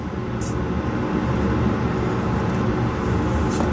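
Steady low hum and hiss of background room noise, with one faint short tick about half a second in.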